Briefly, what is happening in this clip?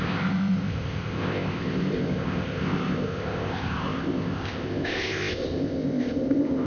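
Honda CRF250R's single-cylinder four-stroke engine at race pace, its pitch climbing and dropping over and over as it is revved out, shifted and throttled back through the corners.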